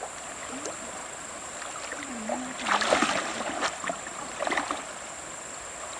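River water sloshing and swishing around a person's legs as she wades thigh-deep, with a louder burst of splashing about three seconds in and a smaller one near five seconds.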